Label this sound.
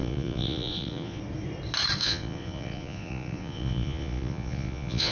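spoon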